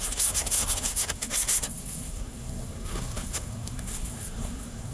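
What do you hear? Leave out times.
A spoon stirring glue slime in a bowl.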